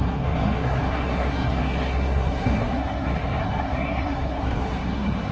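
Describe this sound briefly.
Diesel mini excavator engine running steadily at high revs.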